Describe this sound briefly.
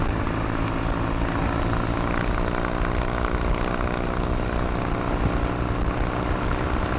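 Triumph parallel-twin motorcycle engine running under way, heard from on board.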